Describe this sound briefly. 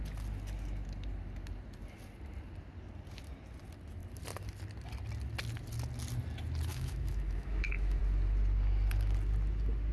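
Water poured from a plastic bottle into a small glass, over a steady low rumble with scattered sharp clicks.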